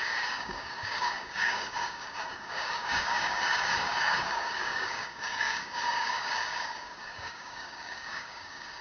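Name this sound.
fire hose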